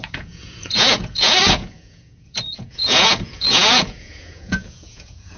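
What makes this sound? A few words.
power drill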